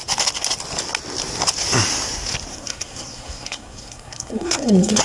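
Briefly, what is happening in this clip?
Cats eating from a plastic food tray: faint, scattered chewing and lapping clicks.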